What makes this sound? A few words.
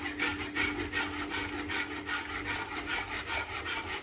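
stirring utensil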